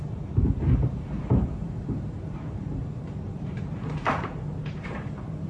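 Dull thumps coming through the ceiling from the room above, a few between about half a second and one and a half seconds in, then a sharper knock a little after four seconds, over a steady low hum.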